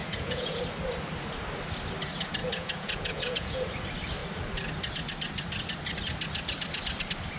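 Morning chorus of many songbirds: rapid runs of high, thin chirps starting about one and a half seconds in, with fainter calls underneath.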